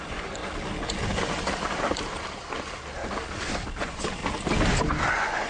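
Wind buffeting the microphone over a low rumble, with scattered knocks and rattles from moving over a rough trail.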